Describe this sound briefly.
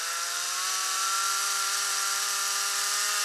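Stihl 200T top-handle two-stroke chainsaw running at full throttle while cutting deadwood, its pitch sagging and recovering under load.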